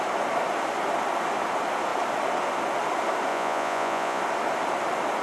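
Gas furnace running with a steady rush of air and no burner flame: the burners have been shut off by a safety trip, which the owner puts down to a failing control valve.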